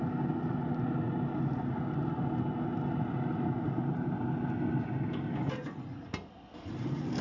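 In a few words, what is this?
machine hum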